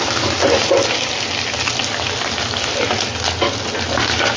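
Amodi fish frying in mustard oil in a kadai: a steady sizzle dotted with small pops, as a spatula stirs and scrapes the pieces around the pan.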